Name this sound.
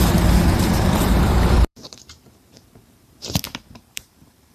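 cat eating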